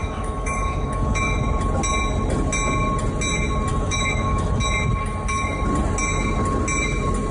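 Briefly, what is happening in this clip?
CSX diesel locomotive running slowly in street trackage.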